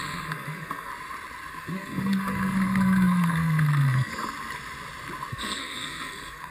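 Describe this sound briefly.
Scuba diver breathing through a regulator, heard through the camera's underwater housing.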